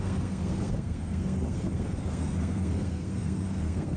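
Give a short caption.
Pilot boat's engines running at speed, a steady low drone, under the rush of spray off the hull and wind.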